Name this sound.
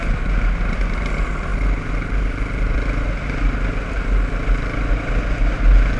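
quad engine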